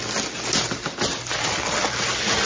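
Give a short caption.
Tissue paper rustling and crinkling as it is handled and unfolded.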